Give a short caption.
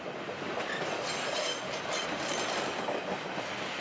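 Container freight train's wagons rolling past close by, with a steady rumble of wheels on rail and an uneven run of clicks and clatter as the wheels cross rail joints.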